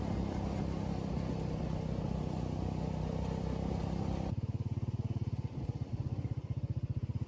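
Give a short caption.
The buggy's swapped-in 440cc engine running under load as it drives along a dirt track, a steady low drone.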